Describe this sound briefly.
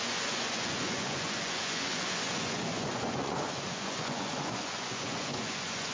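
Heavy rain pouring down in a steady hiss during a thunderstorm.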